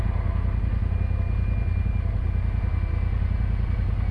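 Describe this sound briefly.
UTV engine idling steadily, a loud, even low rumble close to the microphone.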